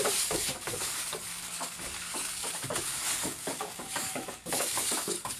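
Dry onion tops and papery onion skins rustling and crackling against a wicker basket as hands rummage through it, a quick run of small crackles.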